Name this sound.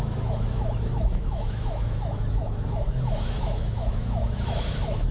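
police siren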